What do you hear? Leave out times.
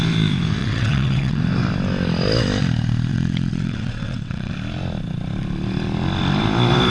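Several dirt bike engines running on a motocross track, revving up and down in pitch as the riders accelerate and ease off through the corners.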